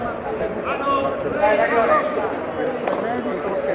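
Voices of people talking, not close to the microphone, over a steady background murmur of a crowd.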